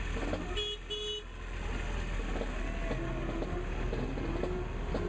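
A golf cart's horn beeps twice in quick succession, two short even notes about half a second in, over the steady noise of carts rolling past.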